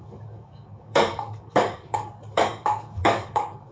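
A ping-pong ball clicks back and forth between rubber paddles and the tabletop in a rally. The rally starts about a second in, with about two or three sharp hits a second.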